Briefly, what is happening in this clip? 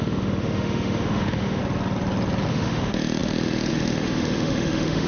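Small single-cylinder mini bike engines running, joined in quick cuts.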